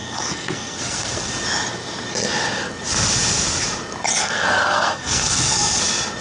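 A baby's breathy huffs, three in a row of about a second each starting about two and a half seconds in, after a few faint clicks.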